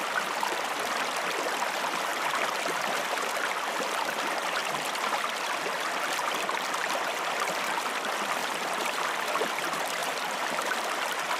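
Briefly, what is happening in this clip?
A small forest stream flowing steadily, a constant rush of water with faint scattered trickles.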